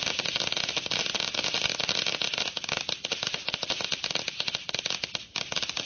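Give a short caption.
Kimbolton '5 Star' battery of fountains burning: a steady rushing spray of sparks.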